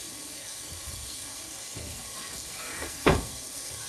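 Eggs, mushrooms and feta frying in a pan with a steady sizzle, and a single sharp knock about three seconds in.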